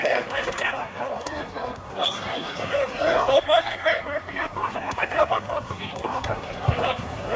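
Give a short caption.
Indistinct, overlapping voices of footballers and touchline onlookers calling out and talking during play.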